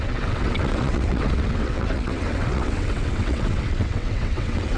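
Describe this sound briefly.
Steady rushing wind on an action camera's microphone over the rumble of a mountain bike's tyres rolling fast down a dirt trail, with a few brief knocks from the bike.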